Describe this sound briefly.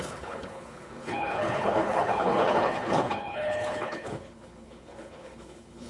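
Inside a JR Kyushu 305 series electric train car standing at a station, with a low steady hum.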